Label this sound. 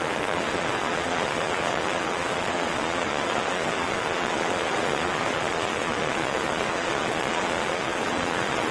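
waterfall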